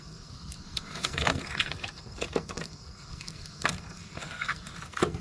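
Irregular light clicks and knocks, a few in quick clusters, over a steady low rush and a thin, steady high-pitched drone.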